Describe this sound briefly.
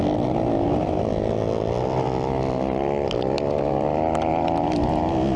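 YCF SP3 150 cc pit bike engine at race pace, revving up and falling back again and again as the rider accelerates, shifts and backs off.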